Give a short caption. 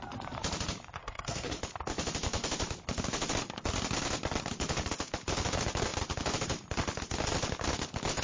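Several automatic weapons firing long, overlapping bursts.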